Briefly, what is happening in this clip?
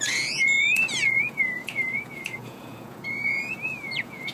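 Oriental magpie-robin calling: a long run of short whistled notes, some wavering and some sliding sharply up or down, in quick bursts with brief pauses.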